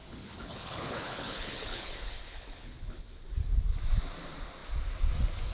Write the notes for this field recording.
Sound of the waves, Small village, Small pier